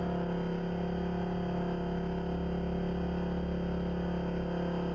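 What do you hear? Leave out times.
Blade 400 electric RC helicopter's motor and rotors running at a steady, unchanging pitch, picked up from the camera slung right under its landing gear.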